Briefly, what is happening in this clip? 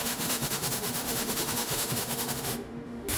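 Wet scrub brush scrubbing the white sole of a sneaker with foaming shoe cleaner, in rapid back-and-forth scratchy strokes.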